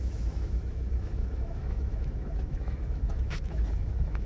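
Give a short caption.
Mitsubishi Pajero V80 driving slowly off-road, heard from inside the cabin: a steady low engine and drivetrain rumble, with scattered light clicks and ticks.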